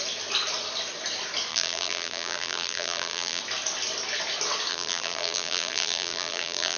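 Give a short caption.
Small fountain in a miniature water garden, water trickling and splashing steadily into a pool, with many small drips and splashes.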